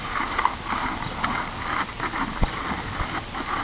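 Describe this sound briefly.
Steers moving and feeding on grass close to the microphone: scattered soft knocks and clicks over a steady hiss.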